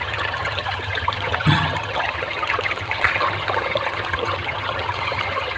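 Small forest stream running over rocks, a steady rushing trickle. A single sharp click about three seconds in.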